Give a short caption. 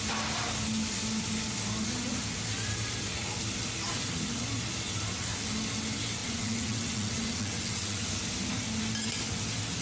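Beef steaks sizzling on a flat steel teppanyaki griddle: a steady frying hiss.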